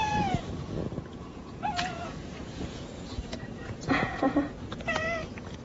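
An orange tabby cat meows four times in short calls, a second or two apart. The first call falls slightly in pitch.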